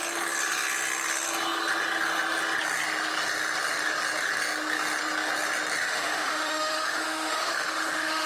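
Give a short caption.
Electric hand mixer running, its twin beaters whisking a runny cream-cheese filling in a bowl.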